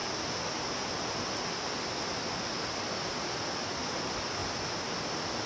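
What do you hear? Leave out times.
Steady rushing noise like running water, with a steady high-pitched hiss above it, unchanging throughout.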